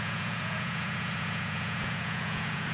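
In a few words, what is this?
diesel generator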